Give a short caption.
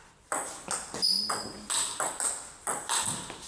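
Table tennis rally.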